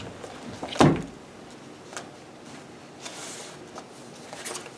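A single sharp thud about a second in, then a short paper rustle and a few light clicks: a thick ring binder and papers being handled and set on the table.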